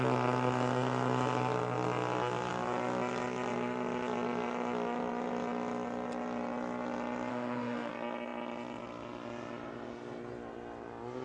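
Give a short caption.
Petrol engine and propeller of a radio-controlled P-40 Warhawk scale model airplane running steadily in flight, a constant droning tone.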